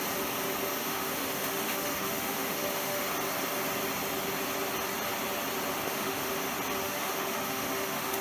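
Schaublin 52 milling machine running with the spindle turning and the power table feed engaged: a steady hum with a gear whine, a little noisy.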